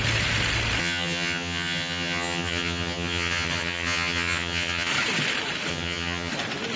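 Steady hiss-like background noise, with a low hum that fades out about two and a half seconds in.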